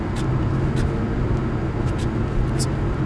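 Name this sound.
car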